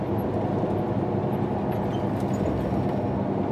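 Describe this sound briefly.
Cabin noise inside a 2017 MCI J4500 coach on the move: its Detroit Diesel DD13 engine and tyre noise run steadily.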